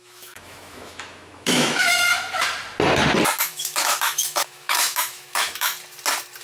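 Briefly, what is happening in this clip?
One-handed bar clamps being slid along their steel bars and squeezed tight around an MDF box: a long run of quick clicks, rattles and clatters from the triggers, jaws and bars against the board.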